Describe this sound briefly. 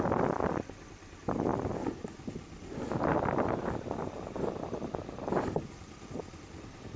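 Motorcycle riding with wind buffeting the helmet-mounted camera's microphone over the engine running.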